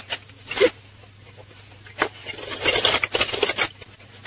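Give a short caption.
Kitchen handling sounds: scattered clicks, taps and scrapes of utensils against a plastic food-chopper bowl and cake pan.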